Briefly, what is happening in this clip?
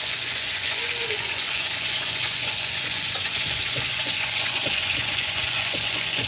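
Chicken pieces frying in hot oil in a metal pan, a steady sizzle as they are turned with metal tongs.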